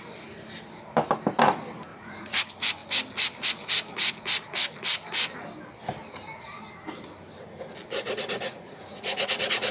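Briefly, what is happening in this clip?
Hands rubbing over a rusty iron hammer head in bouts of scraping strokes.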